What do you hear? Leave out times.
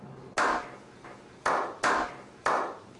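A slow clap.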